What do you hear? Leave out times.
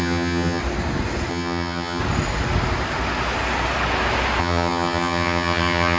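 Street traffic: a vehicle passing close.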